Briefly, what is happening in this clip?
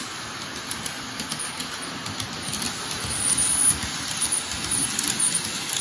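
Model Odakyu 50000 VSE Romancecar train running on its track: faint, rapid clicking and rattling from its wheels on the rails.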